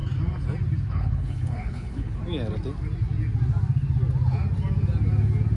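Background chatter of several people's voices, none close, over a steady low rumble.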